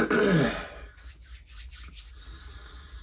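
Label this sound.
throat clearing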